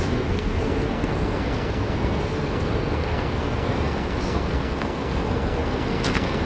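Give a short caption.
Steady rumble of vehicle engines and street traffic.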